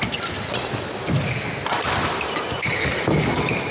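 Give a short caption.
Badminton rally.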